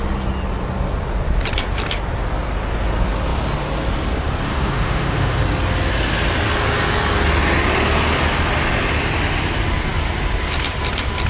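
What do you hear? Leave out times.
A Garuda Indonesia Airbus A330-300's jet engines on final approach, a distant rumble that swells and fades as the airliner passes towards touchdown.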